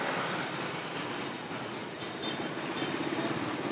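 Dense city traffic close up: motorbike and scooter engines running and cars passing within a few feet. A brief high squeal comes about two seconds in.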